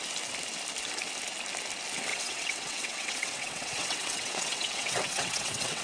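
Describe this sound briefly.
Raw steak sizzling in hot oil in a frying pan over a small camp stove, a steady hiss with a few scattered sharp pops.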